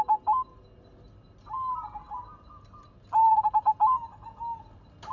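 Zebra dove (perkutut) cooing: four phrases of quick staccato coos, with a sharp click about four and a half seconds in.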